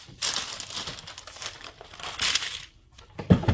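A sheet of printed food paper crinkling and rustling as it is spread out, followed near the end by a few sharp knocks.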